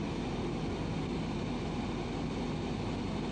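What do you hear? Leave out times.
JCB 3DX backhoe loader's diesel engine running steadily while its backhoe arm holds a slung concrete culvert pipe.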